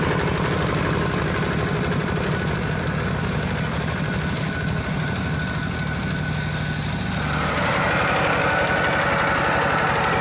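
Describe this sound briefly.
A two-wheel walking tractor's single-cylinder diesel engine runs steadily under load while pulling a disc plough through wet soil.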